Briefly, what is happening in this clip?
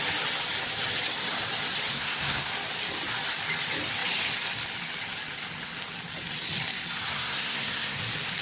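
Wheat dosa batter sizzling on a hot dosa pan as it is poured and spread into a thin crisp dosa. The sizzle starts suddenly as the batter hits the pan and slowly fades as it cooks.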